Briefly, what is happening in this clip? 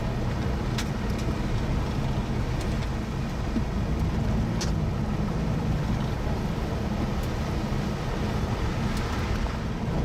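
Steady, loud road and engine noise from a car driving, with a low hum that wavers up and down.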